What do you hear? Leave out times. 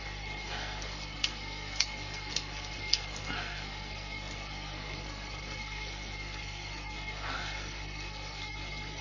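About six sharp clicks and taps of small plastic model-kit parts being handled and fitted.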